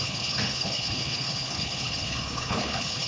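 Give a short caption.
A Fiat-Hitachi crawler excavator's diesel engine and hydraulics are working through a dig-and-load cycle, and the engine note rises under load.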